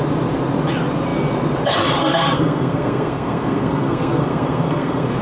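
Rotterdam metro train running, a steady low rumble inside the carriage. About one and a half seconds in, a person coughs briefly, twice in quick succession, louder than the train.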